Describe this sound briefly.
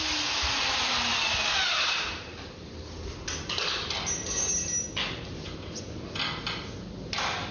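Corded power drill boring holes to fix a sliding-door frame, in two long runs.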